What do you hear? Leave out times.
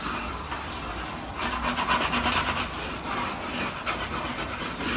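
A dry drawing tool scribbling and rubbing across paper in loose, random mark-making strokes, faint and scratchy.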